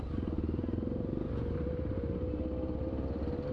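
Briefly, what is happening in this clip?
Honda XRE 300's single-cylinder engine running at low revs close to the microphone as the bike moves slowly through traffic, its pitch rising and falling with the throttle. A few sharp clicks are heard along the way.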